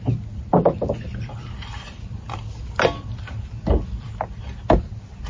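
A long-handled digging tool knocking and scraping in a plastic barrel of soil as potatoes are dug out: a handful of short, irregular hollow knocks, the loudest a little past two and a half seconds in.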